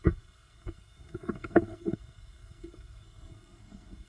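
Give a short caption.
Muffled underwater knocks and bumps.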